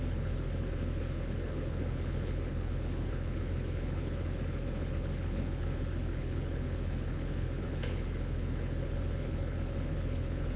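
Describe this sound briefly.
Tractor's diesel engine idling steadily with a deep, even hum, heard close up at the rear wheel.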